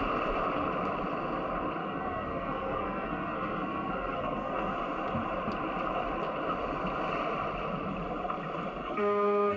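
Steady underwater hiss of a swimming pool picked up by a submerged camera, with a few faint clicks. Near the end comes a loud, half-second buzzing tone: the underwater signal horn of an underwater rugby match.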